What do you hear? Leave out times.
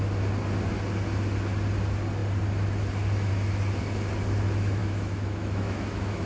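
Hobart commercial dishwasher running a wash cycle: a steady low hum from the pump motor under an even rushing noise of water spraying inside the closed cabinet.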